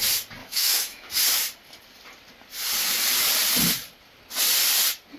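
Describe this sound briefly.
Short straw hand broom sweeping a floor in quick strokes.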